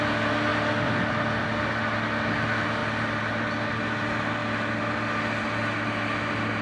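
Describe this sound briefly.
Hidromek MG 330 motor grader's diesel engine running steadily as the machine grades soil, its sound slowly fading as it drives away.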